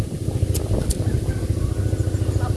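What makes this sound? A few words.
motor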